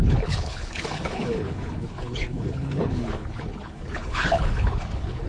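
Wind and water noise on an open boat at sea, with a loud gust of wind on the microphone at the start that then settles to a steadier rush.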